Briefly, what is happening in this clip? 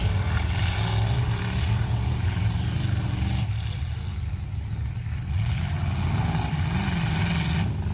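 Several stock cars' engines revving and racing on a dirt track, a loud, rough rumble that rises and falls as the drivers accelerate.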